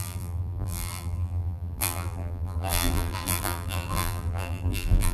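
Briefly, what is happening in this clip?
Steel rapier blades clashing and scraping against each other in quick exchanges: a few short metallic bursts.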